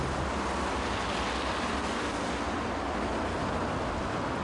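Steady rushing noise of road traffic and wind on the microphone, with a low vehicle engine hum that fades out about half a second in.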